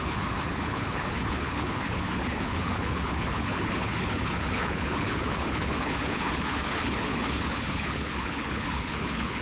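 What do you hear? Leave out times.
WashTec SoftCare² Takt rollover car wash gantry at work: a steady, even machine noise.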